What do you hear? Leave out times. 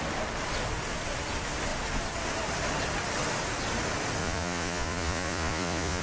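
Water from a two-tiered park fountain splashing steadily into its basin, a constant hiss.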